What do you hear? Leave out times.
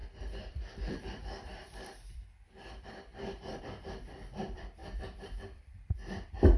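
A metal grinding disc and its bolted clamp plate being taken apart on a wooden table after the glue under the new emery papers has set.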